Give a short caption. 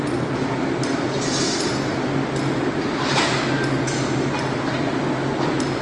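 A steady, low machine hum with irregular light clicks and ticks over it, and a couple of brief hissing swells.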